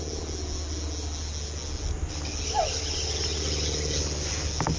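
Steady high-pitched trill of crickets, with a brief falling chirp about halfway through and two sharp clicks near the end.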